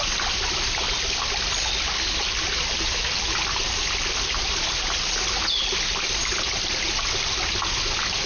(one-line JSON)
{"title": "Šmihel, Šempas, Slovenia - A tributary of a stream Lijak", "date": "2020-10-25 08:18:00", "description": "The Lijak stream comes to light as a karst spring from under a steep funnel wall at the foot of the Trnovski gozd.\nRecorded with Jecklin disk and Lom Uši Pro microphones with Sound Devices MixPre-3 II recorder. Best with headphones.", "latitude": "45.96", "longitude": "13.72", "altitude": "81", "timezone": "Europe/Ljubljana"}